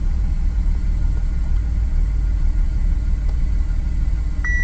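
Audi Q5's engine idling in park, heard from the cabin as a steady low rumble. Near the end a single steady dashboard chime sounds for under a second, the instrument cluster's warning chime as the right dipped/main beam headlight failure message comes up.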